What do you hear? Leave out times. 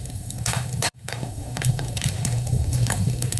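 Hinoki (Japanese cypress) wood burning: the fire crackles with frequent, irregular sharp pops and snaps over a steady low hum.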